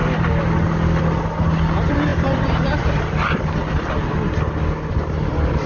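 Pickup truck's engine running steadily, with wind and tyre noise, as the truck drives along a dirt trail.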